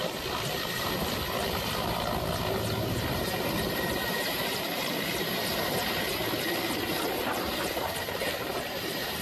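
Mi-17 transport helicopter hovering low overhead, its rotor and turbine noise loud and steady.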